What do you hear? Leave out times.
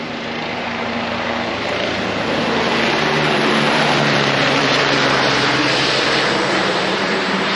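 Low-flying helicopter passing over.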